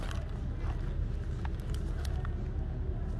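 A small wallet-style coin purse being handled and worked open: a few light, separate clicks over a steady low rumble.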